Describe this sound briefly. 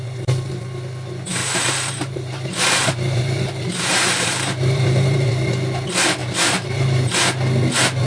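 Overlock machine (serger) running as it stitches and trims a fabric side seam.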